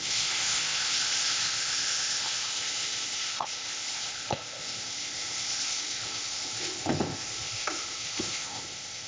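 Calabresa sausage, onion and garlic sizzling steadily in a frying pan as cream is poured in, with two sharp taps about three and a half and four and a half seconds in and a wooden spoon stirring the pan near the end.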